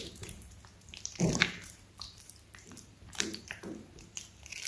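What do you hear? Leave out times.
Small spatula stirring and scraping a thick mascarpone and yogurt cream in a glass bowl: faint, irregular wet scrapes and taps.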